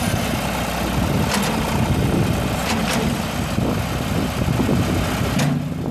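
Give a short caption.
The Ford 545A tractor's 3.3 L three-cylinder diesel engine running steadily.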